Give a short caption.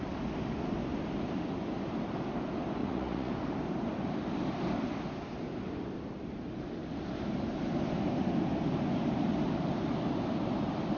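Ocean surf.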